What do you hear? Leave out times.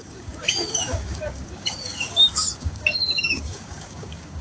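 Gulls and ducks calling.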